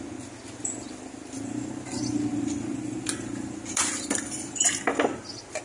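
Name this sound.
glassware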